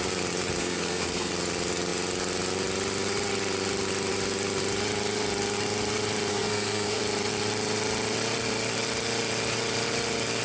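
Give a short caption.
Echo CS-670 two-stroke chainsaw running steadily.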